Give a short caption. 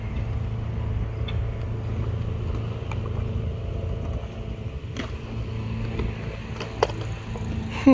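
Small wheels of a child's kick scooter rolling over a concrete skatepark, a steady low rumble.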